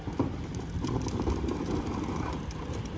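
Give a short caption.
Freightliner Econic McNeilus rear-loader garbage truck running at the curb with a steady engine hum.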